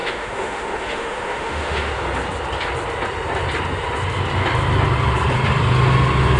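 Elliptical cross-trainer being pedalled steadily, its flywheel and linkages making a rhythmic clicking run. Behind it is a constant rushing hiss, with a low rumble that grows louder about halfway through.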